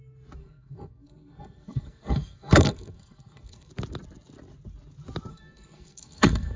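Irregular knocks and thumps, with two loud ones about two and a half seconds in and near the end, as something bumps against a hard surface or the camera close by.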